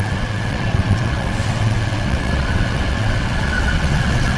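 A CrossCountry diesel multiple unit pulling into the platform: a steady low diesel drone that grows louder as it approaches, with a faint high squeal coming in near the end.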